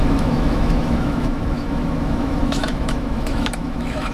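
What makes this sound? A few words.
pistol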